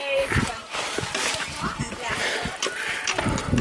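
People's voices talking, mixed with many scattered knocks and scuffs from handheld movement over rock, and a low rumble near the end.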